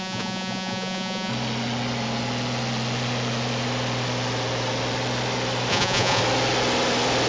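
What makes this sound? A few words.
tractor engine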